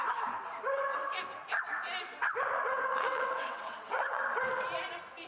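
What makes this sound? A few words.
dog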